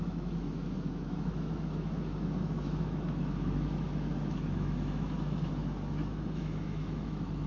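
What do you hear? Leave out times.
JCB 3DX backhoe loader's diesel engine running steadily under load as the backhoe arm digs soil, with a few short knocks.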